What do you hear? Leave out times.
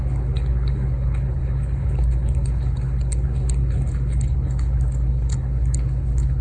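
A cat chewing wet cat food off a china plate: a run of small, irregular wet clicks and smacks.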